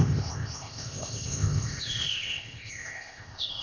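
Birds chirping: a quick run of short, high, rising chirps, then two longer calls sliding down in pitch, one about halfway through and one near the end, over a low steady hum.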